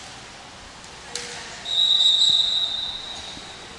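A single volleyball bounce on the hardwood gym floor, then the referee's whistle in one steady blast of about a second and a half. The whistle stops play for a check on whether the correct Quakertown player is serving.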